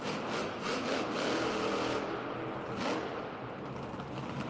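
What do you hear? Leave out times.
Monster truck engine revving hard as the truck drives on a dirt arena floor, rising and falling in pitch.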